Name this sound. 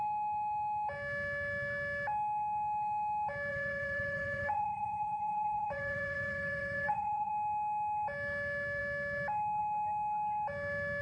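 level crossing alarm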